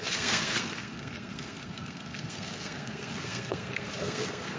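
Handling noise from gear being moved in a car's cargo area: a short burst of fabric rustling, then two light clicks close together near the end.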